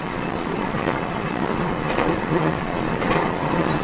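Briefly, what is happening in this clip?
JR 223 series 5000 electric multiple unit running, heard inside the passenger car: a steady rumble of wheels on rail with irregular rail-joint clicks.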